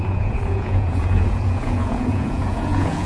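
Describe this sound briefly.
Traffic on a rain-wet street: a steady low rumble.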